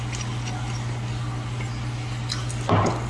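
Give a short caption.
A person eating at a table: scattered short clicks and taps of dishes and food being handled.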